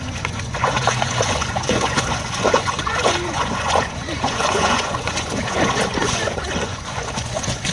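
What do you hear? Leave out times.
Water splashing and sloshing in a plastic kiddie pool as a dog paws and stomps in it, in an irregular run of splashes.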